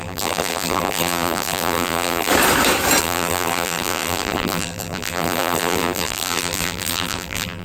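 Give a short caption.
Dry cat kibble poured from its bag into a glass bowl: a dense rattle of pellets hitting glass with the rustle of the bag.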